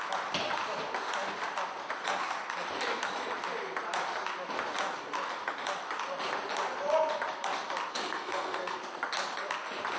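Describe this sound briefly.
Table tennis balls struck back and forth in a rally.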